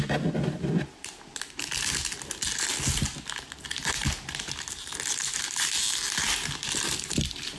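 Foil wrapper of an Upper Deck hockey card pack being torn open and crinkled as the cards are slid out. A few sharp clicks come through the crinkling.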